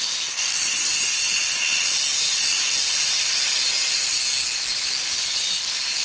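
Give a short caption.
Handheld angle grinder with its disc grinding steel: a steady, high-pitched grinding hiss over the motor's whine.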